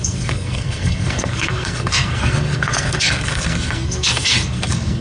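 Sticker sheets and paper being handled and peeled on a desk: scattered crinkles and light taps, the loudest about three and four and a half seconds in, over a steady low hum.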